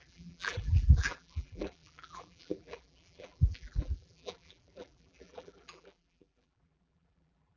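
Crisp crunching of lightly cooked chorogi (Chinese artichoke) tubers: a quick run of sharp crunches with a few deep thuds, stopping about six seconds in.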